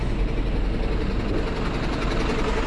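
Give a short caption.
Steady city street traffic: a continuous rumble of engines and tyres with buses and trucks passing.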